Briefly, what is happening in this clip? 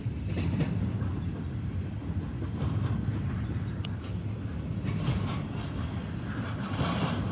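Double-stack intermodal container train rolling past at speed close by: a steady rumble of steel wheels on rail.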